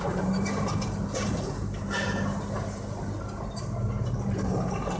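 Crawler dozer's diesel engine running steadily under load, with scattered metallic clanks and knocks as the steel tracks and the machine move.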